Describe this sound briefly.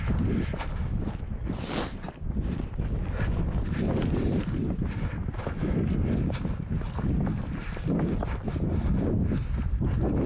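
Hooves of a three-year-old gelding at a walk on dry dirt and grass, a steady run of clip-clop footfalls, with wind buffeting the microphone.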